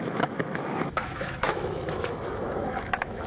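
Skateboard wheels rolling on concrete with a steady rumble, broken by a few sharp clacks, the loudest about one and a half seconds in.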